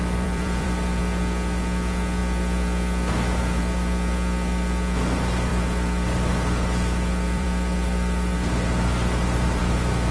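Steady electrical mains hum with its overtones over a faint hiss, on an idle audio feed that is carrying no programme sound yet.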